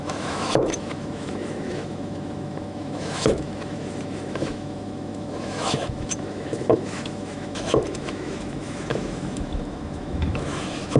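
A kitchen knife slicing carrot on a wooden cutting board: a sharp knock each time the blade goes through and meets the board, about six cuts at uneven intervals of one to three seconds.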